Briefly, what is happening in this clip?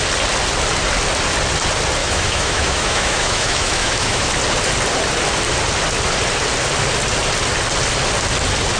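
Steady rain falling, an even hiss with scattered drop ticks and no break.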